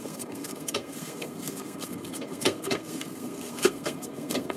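Raw ground-meat mixture being kneaded and squeezed by hands in disposable gloves in a foam tray: irregular wet squishing and rubbing, with scattered sharp clicks and two louder ones in the second half.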